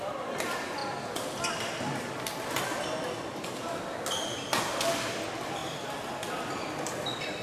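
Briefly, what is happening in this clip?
Busy badminton hall: irregular racket strikes on shuttlecocks from several courts and brief high sneaker squeaks on the court floor, over a babble of players' and spectators' voices echoing in the large hall.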